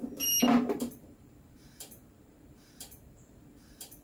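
Nemtek Wizord 4 electric fence energizer giving one short beep as it is switched on, then ticking sharply about once a second as it fires its pulses, its output shorted to the return so it sees an intact fence.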